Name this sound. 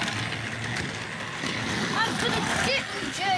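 toy train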